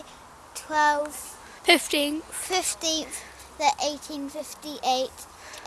Efford Walk Two: Reading gravestone in Elephants graveyard - Reading gravestone in Elephants graveyard